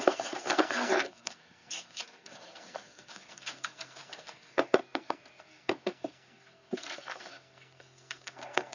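Ferret scrabbling around a cardboard box: irregular light clicks and rustles of claws and paws on cardboard and carpet, busiest in about the first second.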